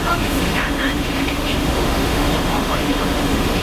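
Passenger ferry's engine running steadily, a constant low hum under a continuous rush of noise, with a woman talking over it.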